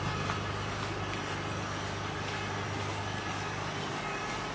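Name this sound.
vehicle engine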